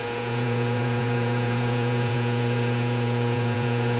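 DC TIG welding arc from an HTP Invertig 251 inverter, lift-started at about 80 amps, burning steadily with an even hiss over a low hum.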